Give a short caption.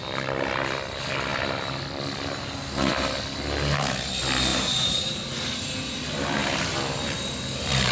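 Electric RC helicopter flying 3D aerobatics: a high motor whine over the whoosh of the rotor blades, swelling and fading as the helicopter moves and the blades load up through the manoeuvres.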